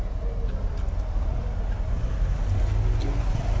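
Steady low rumble of outdoor background noise, with faint voices now and then.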